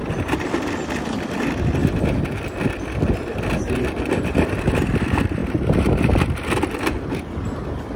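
Wind rumbling on the microphone with road noise from riding an e-bike along a city street, a steady low rushing with no engine note.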